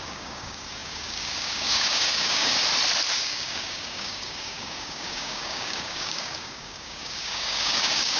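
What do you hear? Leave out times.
Small waves breaking and washing up a seaweed-covered beach.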